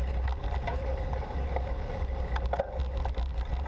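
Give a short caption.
Bicycle ridden over a rough trail: a steady low rumble of wind and tyre noise, with frequent small rattles and clicks.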